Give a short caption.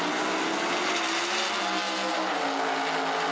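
Two Pro Outlaw 632 drag cars' big-block V8s running at the starting line.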